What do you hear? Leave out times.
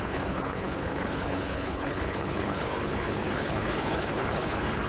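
Vittorazi Moster two-stroke paramotor engine driving its propeller in flight.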